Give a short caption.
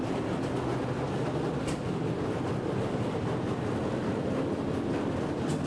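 Powerboat engine running at idle: a loud, steady rumble with many irregular sharp clicks.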